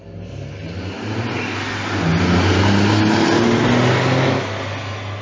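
Honda S660's mid-mounted 658cc turbocharged three-cylinder engine accelerating hard, its pitch climbing in steps. It is loudest about two and a half to three and a half seconds in, then eases off.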